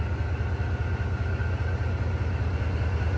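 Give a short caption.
D19E diesel-electric locomotive pulling a train slowly past.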